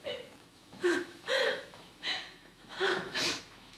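A woman gasping and sobbing with emotion: about five short, breathy voiced cries spread over a few seconds.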